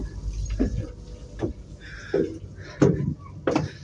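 Footsteps climbing a ship's deck stairway, a knock about every 0.7 s.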